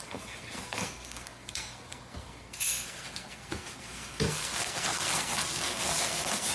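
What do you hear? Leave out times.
Plastic bubble wrap crinkling and rustling while scissors cut through it and the packing tape around a cardboard box, with many small irregular snips and crackles.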